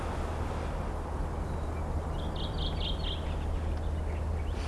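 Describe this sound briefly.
A small bird chirping in three short trills over a steady rushing outdoor background noise.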